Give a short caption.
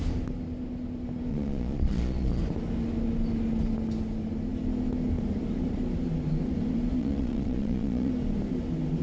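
Alexander Dennis Enviro 200 MMC single-deck bus heard from inside the passenger cabin while driving: a steady diesel engine and road rumble. The engine note rises and falls several times as the bus speeds up and slows.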